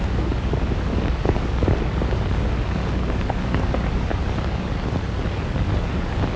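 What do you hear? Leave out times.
Steady hiss and crackle of an old optical film soundtrack over a low hum, with faint, irregular hoof taps of a horse being ridden over dirt.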